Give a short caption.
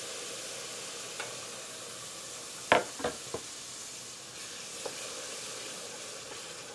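Diced celery, onion and bell pepper sizzling in a hot oil-and-flour roux in a stainless steel pot, a steady hiss.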